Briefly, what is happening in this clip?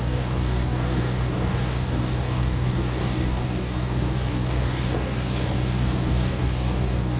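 Cabin noise inside a single-engine Cessna in flight: the piston engine and propeller drone steadily at constant power, with an even rush of wind, on the approach to landing.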